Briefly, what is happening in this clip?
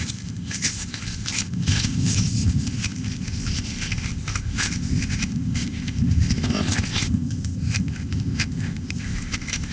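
Small 3D puzzle pieces of paper-laminated foam board being handled and pushed into their slots by hand: irregular small clicks, scrapes and rustles.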